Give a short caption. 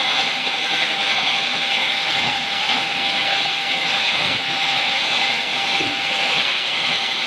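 Large stationary band saw of a sawmill running steadily as a wooden board is fed through the blade, a continuous loud hiss with a faint steady whine.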